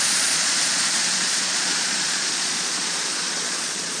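Small woodland waterfall rushing steadily into a stream pool, growing slightly fainter toward the end.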